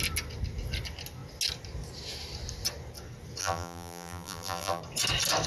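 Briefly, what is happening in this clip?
A steel V-band clamp is handled and fitted around the turbine housing flange, giving scattered light metal clicks and clinks.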